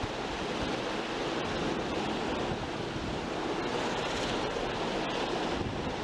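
Wind buffeting the microphone over the steady rush of the open sea.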